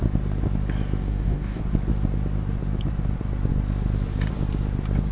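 A steady low hum in the background of the recording, with a few faint scattered clicks.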